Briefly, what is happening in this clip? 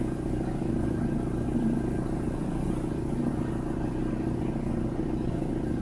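A steady low machine hum made of several held low tones, unchanging throughout.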